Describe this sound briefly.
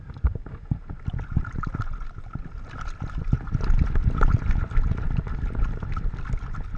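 Gravel being washed in round sieve screens swirled and shaken in a water-filled trough: water sloshing and splashing, with stones rattling against the screen mesh.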